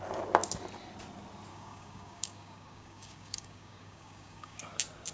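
Glass marbles rolling and knocking together: a short rolling rush with clicks in the first second, then a few scattered sharp clicks.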